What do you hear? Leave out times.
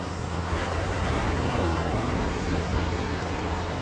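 Wind blowing across the microphone with a steady low rumble, over the continuous hiss of surf washing on the beach.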